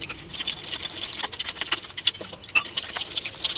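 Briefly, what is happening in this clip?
Thick gram-flour batter being stirred in a steel bowl: irregular light clicks and soft slaps of the utensil working the wet paste.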